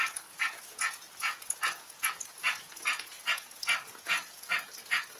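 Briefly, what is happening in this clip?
Fire breath (pranayama).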